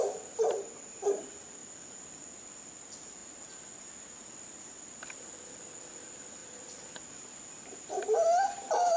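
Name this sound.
howler monkey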